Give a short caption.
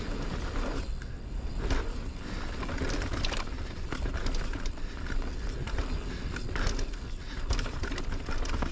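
Mountain bike riding fast down dirt singletrack: knobby tyres rolling over dirt and roots, with constant clatter and knocks from the bike over bumps and a low rumble of wind on the mic.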